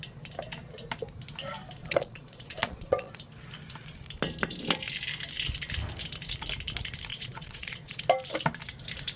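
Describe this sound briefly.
Hot oil sizzling and hissing in a cast-iron cauldron as wet, oiled flat river stones are set in one by one, with short knocks of stone on the iron. The hiss comes from water left on the freshly washed stones.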